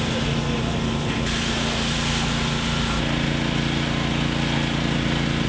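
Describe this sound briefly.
A pressure washer running: a steady motor-and-pump hum under the hiss of the water jet blasting mud off a motocross bike.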